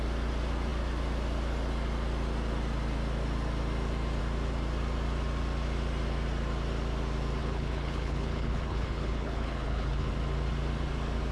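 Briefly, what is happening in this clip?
Wood-Mizer LT40 portable band sawmill running steadily under load, its engine humming evenly while the band blade cuts lengthwise through a white pine log.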